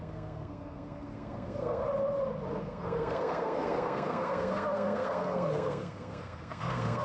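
Toyota Land Cruiser rally SUV's engine revving hard through a dirt corner, with the pitch wavering as the throttle works. The car gets much louder about one and a half seconds in, eases off briefly near the end, then pulls hard again.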